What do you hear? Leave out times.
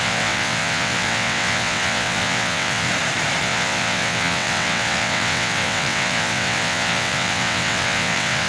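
A steady, even rushing noise that holds one level throughout.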